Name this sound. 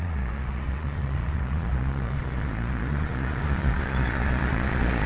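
engine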